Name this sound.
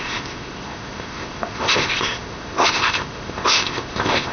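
knife cutting paper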